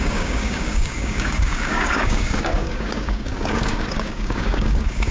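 Mountain bike rolling down a rough dirt trail: the frame and chain rattle and knock over bumps, above a steady low rumble.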